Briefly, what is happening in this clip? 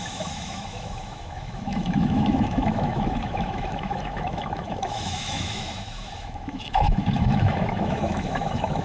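Scuba diver breathing through a regulator underwater: a hissing inhale.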